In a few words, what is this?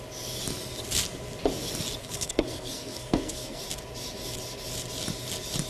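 chalkboard writing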